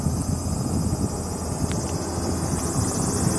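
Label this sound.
engine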